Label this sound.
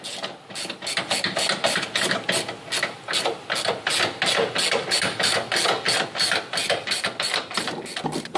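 ratchet wrench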